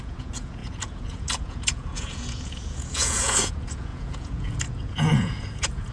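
A man chewing squid with his mouth open, many sharp wet smacks and clicks from the mouth and fingers, with two louder noisy mouth sounds about three and five seconds in. A steady low rumble runs underneath.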